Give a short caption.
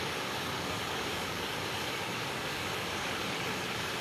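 Steady rushing roar of Chitrakot Falls, a broad river waterfall plunging over a cliff, holding at one even level.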